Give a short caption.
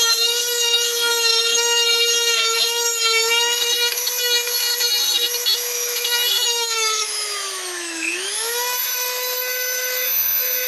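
High-speed rotary carving tool running with a steady high whine while cutting wood.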